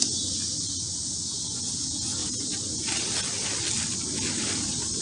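Steady, high-pitched insect chorus that runs on without a break, with a low rustle of handling and foliage underneath.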